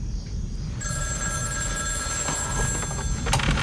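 A telephone ringing: one ring of about two and a half seconds, starting about a second in and stopping shortly before the end.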